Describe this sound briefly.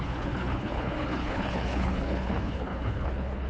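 Street traffic.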